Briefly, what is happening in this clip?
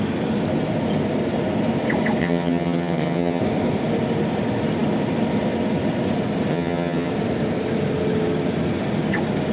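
New Holland CR8090 twin-rotor combine running steadily under harvesting load, its engine and threshing machinery heard from inside the cab as it cuts soybeans.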